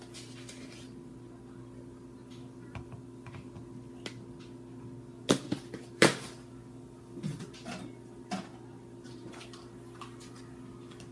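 Knocks and clicks of plastic being handled while a protein shake is mixed in a plastic shaker cup: two sharp knocks a little past halfway, then a few lighter clicks, over a steady low hum.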